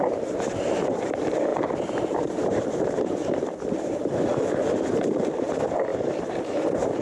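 Gravel bike rolling over a stony, leaf-covered trail: the tyres crunch over stones and dry leaves in a dense, steady crackle of small knocks and rattles.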